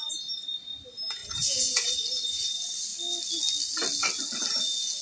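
A metal spatula clinks and scrapes against a wok as garlic fries. About a second in, sliced raw meat goes into the hot wok and a steady sizzle starts.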